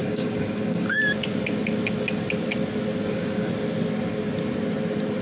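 A 4½-week-old RagaMuffin kitten gives one short, high mew about half a second in, followed by a run of faint light clicks.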